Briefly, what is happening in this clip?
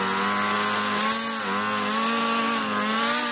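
String trimmer running at high speed, its pitch dipping and recovering several times as the throttle is eased off and opened again.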